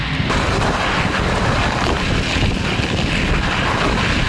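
Wind buffeting the microphone: a loud, steady rush with a heavy, fluttering low rumble. It turns suddenly brighter a little under half a second in.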